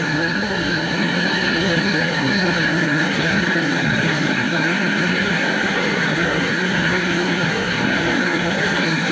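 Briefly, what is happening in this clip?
Steady hissing rush of a handheld canister gas torch's flame, brazing a copper refrigerant pipe joint on a refrigerator compressor until it glows red.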